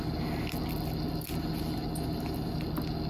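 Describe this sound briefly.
Foil wrapper of a Panini Prestige Football card pack crinkling and crackling in a run of small clicks as fingers pick and pull at its sealed end, struggling to tear it open.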